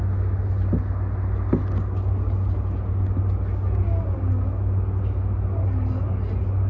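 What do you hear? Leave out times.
Steady low rumble of an E235-1000 series electric train heard from its cab, with faint voices in the background.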